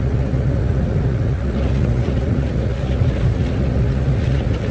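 Car running, heard from inside the cabin: a steady low rumble.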